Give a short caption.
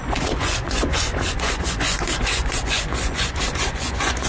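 Small hand trowel sawing and scraping at a plastic soil bag to cut it open, a quick run of short scratchy, crinkling strokes.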